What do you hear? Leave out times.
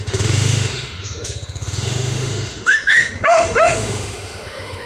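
Motor scooter engine running at low speed, rising and falling. A dog barks sharply a few times, with a quick run of three barks.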